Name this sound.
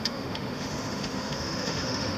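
car interior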